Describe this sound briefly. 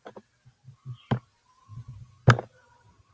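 Computer mouse clicking.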